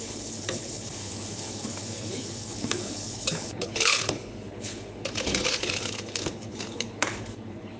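Ice cubes clattering into a plastic shaker cup from a metal scoop, with knocks of the cup on a steel counter: a run of sharp clicks and rattles, busiest from about two and a half seconds in. A steady low hum runs underneath.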